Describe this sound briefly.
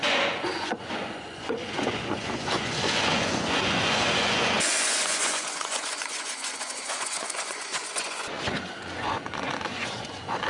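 Handling noise of a spin-on oil filter being screwed onto an engine's filter head by gloved hands.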